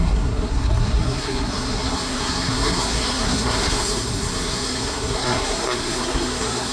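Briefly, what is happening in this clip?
SAB Goblin 380 electric RC helicopter flying overhead with a steady whine from its motor and rotor blades.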